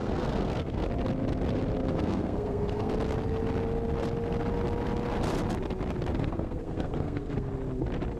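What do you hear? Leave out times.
Sport motorcycle engine running at speed under heavy wind noise on the microphone.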